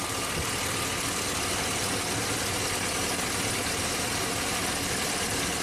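V8 engine of a 2005 Chevy Silverado 2500HD idling with a misfire on cylinder two, with a snapping from that cylinder's spark plug wire: the spark is not getting into the cylinder, which looks to be down to a faulty plug wire.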